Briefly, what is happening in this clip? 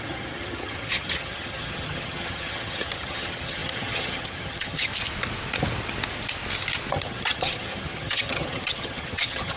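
A machete cutting pieces off a fibrous white plant stalk over a cooking pot. The cuts are sharp and irregular.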